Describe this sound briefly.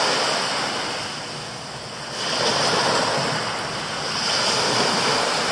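Small sea waves breaking and washing up a sandy beach.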